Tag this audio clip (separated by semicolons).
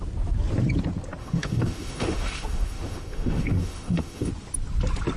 boat; creak; river; rowing; rowlock